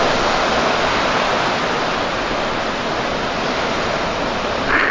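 Small surf washing up a sandy beach: a steady rush of breaking waves, with a brief louder noise near the end.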